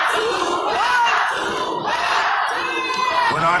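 Concert crowd cheering and shouting, many voices at once with individual high whoops and screams rising out of the din.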